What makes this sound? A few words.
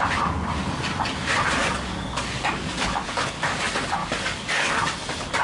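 cat toy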